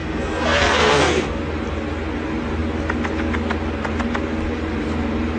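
A domestic cat hissing once, a short hiss with a falling yowl in it, about half a second in. After it only a steady low hum and a few faint clicks.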